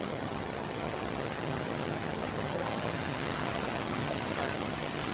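Water rushing down a waterfall, heard up close: a loud, steady rush.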